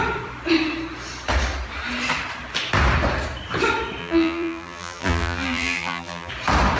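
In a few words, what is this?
footsteps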